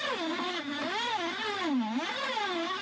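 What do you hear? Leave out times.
RIDGID K-400 drum drain machine running a test with its shortened cable spinning out: a continuous whirring hum that keeps wavering up and down in pitch.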